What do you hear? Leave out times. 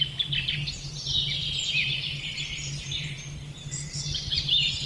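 Pre-dawn woodland chorus of many songbirds singing at once, with high, overlapping phrases and trills that never pause. A faint low, steady hum runs underneath.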